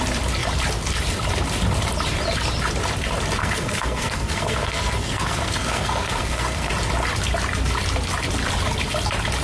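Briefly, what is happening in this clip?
A small water fountain trickling steadily into a pond.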